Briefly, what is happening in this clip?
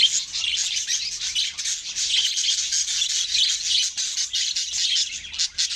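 Caged budgerigars chirping in a dense, rapid, unbroken stream of high chirps and squawks.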